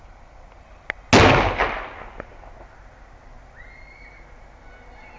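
A Works bomb (a plastic bottle of The Works toilet-bowl cleaner sealed to react until the gas pressure splits it) bursting with one loud bang about a second in. The bang dies away over about half a second, with a smaller crack just after it.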